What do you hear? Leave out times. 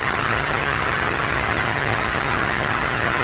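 Steady rushing noise of Burney Falls, a large waterfall pouring down a cliff face, even and unbroken throughout.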